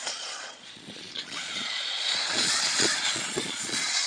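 Small electric motor of a 1/18-scale RC stadium truck whining steadily and high-pitched as it drives over grass, with irregular low thumps.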